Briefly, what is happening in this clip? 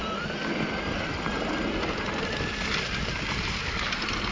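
Electric mountain bike ridden along a dirt singletrack.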